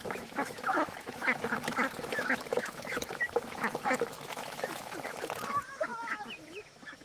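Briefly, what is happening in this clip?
A flock of domestic ducks quacking as they crowd a feed trough, with a dense patter of short clicks from their bills working the feed.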